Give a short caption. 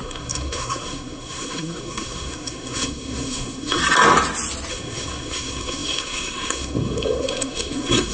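Pliers and hands working thin rusty sheet metal, bending open crimped tabs and pulling the parts apart: scattered sharp metallic clicks and scrapes.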